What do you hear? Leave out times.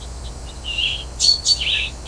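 Wild birds chirping busily, many short high calls following one another with barely a pause, with a few sharper clicks among them.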